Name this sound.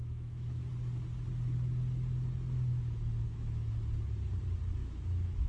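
engine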